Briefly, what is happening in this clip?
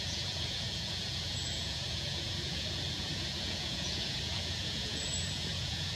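Steady low rumble with an even hiss above it, unchanging throughout, with a few faint short high chirps.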